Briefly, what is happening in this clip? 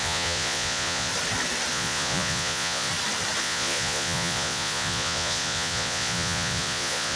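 Steady rush of falling water from the ride's artificial waterfalls.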